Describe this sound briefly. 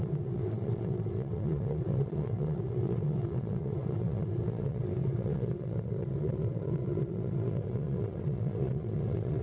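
Boeing 777-300ER cabin noise heard from a window seat beside the wing, on approach: the GE90 turbofan engines and airflow make a loud, steady low drone.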